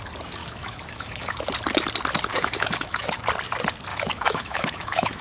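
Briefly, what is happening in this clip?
Garden hose running into a plastic dog water bowl, the water trickling and splashing as the bowl fills.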